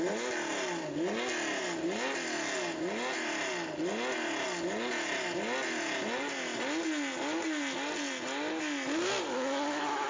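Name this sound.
car engine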